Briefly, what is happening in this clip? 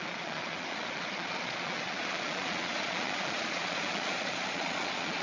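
The Bode river's water cascading over rocks in a small waterfall.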